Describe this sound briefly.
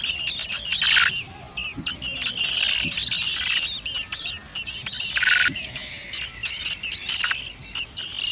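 A brood of thrush nestlings begging at the nest with a dense run of high, squeaky cheeps.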